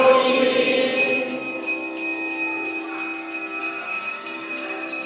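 Temple hand bell rung continuously during the aarti lamp offering, a steady bright metallic ringing that holds through without a break.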